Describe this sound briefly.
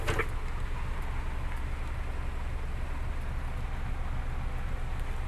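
Hino truck's diesel engine running steadily while the truck drives, heard from inside the cab as a constant low rumble with road noise.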